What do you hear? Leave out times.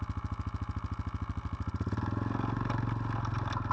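ATV engine running at trail speed, its note shifting with the throttle several times.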